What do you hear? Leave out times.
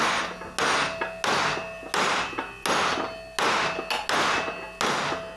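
Clicks and knocks as a G-clamp is wound down onto an annealed copper plate and its steel former on a workbench.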